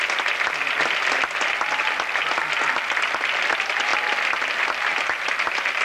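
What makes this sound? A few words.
audience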